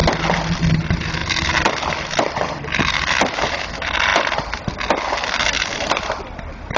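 Fireworks crackling: many small sharp pops in quick, irregular succession from crackling stars bursting overhead, growing denser near the end.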